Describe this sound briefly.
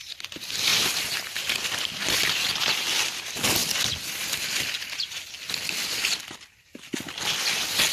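Strawberry leaves and stems rustling and crackling as hands push through the foliage and pick strawberries from a potted plant close to the microphone.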